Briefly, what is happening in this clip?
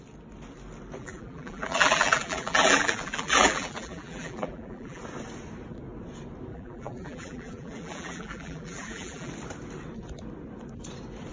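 Canvas fabric rustling and crinkling as a folding khaki storage bag is handled and unfolded.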